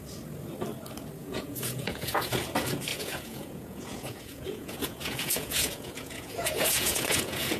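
Pine boards handled and knocking lightly together, a few faint wooden clicks, then a sharper wooden knock near the end as an upright post is set down into the bed rail.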